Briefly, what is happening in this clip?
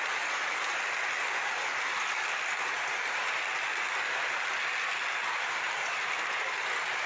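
Model freight train running past on sectional track.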